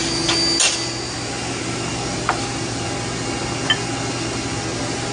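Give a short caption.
Steady low mechanical hum of the workshop.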